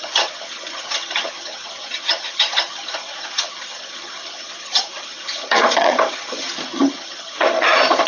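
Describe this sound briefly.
Small metallic clicks and clinks as a flap disc and its clamping washer are fitted and tightened onto an angle grinder by hand.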